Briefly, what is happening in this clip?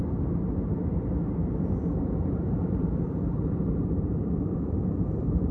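Steady cabin noise of a jet airliner in flight, heard from a window seat over the wing: the low drone of the engines and rushing airflow, with a steady hum underneath.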